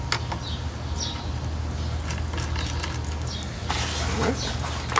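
Steady low hum of a running air conditioner unit, with faint scattered clicks of a Phillips screwdriver and rifle parts being handled as the stock bolts come out. A few short high chirps are heard.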